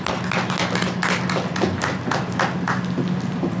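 Hand clapping close to the podium microphone: sharp claps about four a second that stop about a second in, followed by fainter scattered claps that die away by about three seconds.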